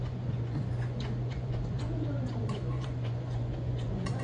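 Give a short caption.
Metal spoon scraping and clinking against a stainless steel bowl as mixed rice is stirred and scooped.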